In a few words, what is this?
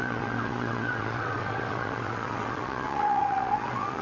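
siren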